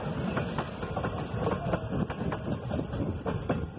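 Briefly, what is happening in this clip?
Passenger coaches of a departing train rolling past at close range, their wheels clacking steadily over the rail joints with a rumbling noise underneath.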